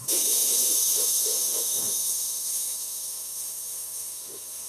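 Spraycraft SP50K dual-action airbrush spraying paint through a stencil: a short puff of air, then a steady hiss that grows gradually quieter.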